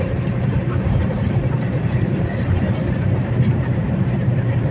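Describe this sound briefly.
Inside a semi-truck cab at highway speed: the truck's steady low engine drone mixed with tyre and road noise on rough, patched interstate pavement.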